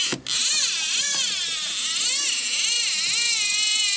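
Fishing reel being cranked at a steady pace, its gears giving a continuous wavering whine that rises and falls about twice a second, over a steady hiss.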